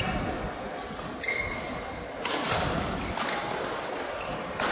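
Badminton rally: rackets striking the shuttlecock four times, about a second apart, with brief squeaks of shoes on the court mat between the hits.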